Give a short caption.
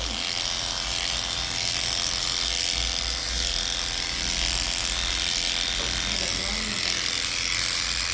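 Electric pet clipper running steadily with a constant motor hum and blade buzz as it shaves through a dog's matted coat.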